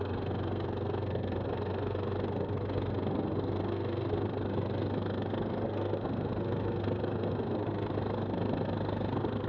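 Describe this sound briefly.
Stels 800D ATV's engine running at a steady pitch, with an even noise over it and no marked revving.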